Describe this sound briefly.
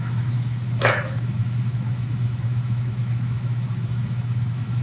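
A steady low hum.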